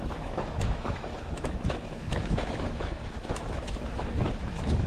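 Canyon mountain bike ridden along a dirt trail: wind buffeting the action camera's microphone over a rumble of tyres on dirt, with irregular clicks and knocks from the bike rattling over rough ground.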